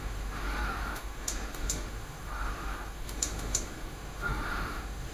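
Push button of an Olight Javelot Mini flashlight being clicked to cycle its modes: several sharp clicks in two short clusters about two seconds apart.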